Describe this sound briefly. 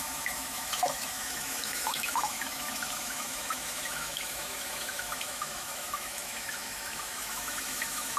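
Water running into an Armitage Shanks Sandringham close-coupled toilet cistern through its ball-float fill valve as the cistern refills, a steady splashing trickle dotted with small drips.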